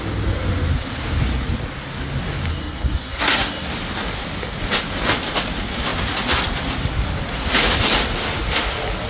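Wind rumbling on the microphone while chickens in a coop make low calls. Several short sharp clicks come from about three seconds in.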